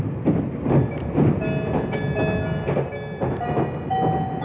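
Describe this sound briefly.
Cabin noise of a Meitetsu 2000-series μSKY electric train running at speed: a steady rumble with rapid clattering of the wheels over rail joints.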